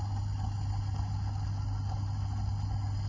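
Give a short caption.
Submersible sludge pump running on the pond bottom, heard underwater as a steady low hum over an even rush of water.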